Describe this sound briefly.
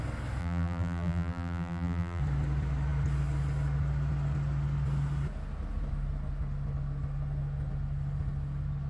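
Diesel engines of Sakai TS150 pneumatic-tyre road rollers running steadily as they compact fresh asphalt.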